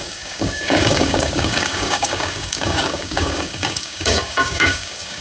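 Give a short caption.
Sweet potato chunks frying in hot oil in a wok: a loud sizzle as the batch goes in and is stirred with a metal spatula.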